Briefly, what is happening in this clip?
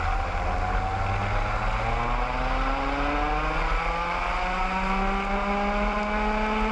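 Two-stroke racing kart engine heard from on board, revving up hard along the straights and dropping in pitch as it brakes for each corner, several times over, with other karts' engines close by.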